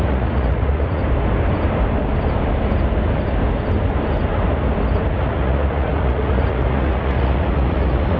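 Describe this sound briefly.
Steady, loud, low rumbling noise with no distinct events.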